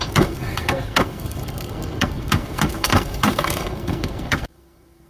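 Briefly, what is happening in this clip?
A wood chisel struck with a wooden mallet, chipping very hard iceberg ice into cubes.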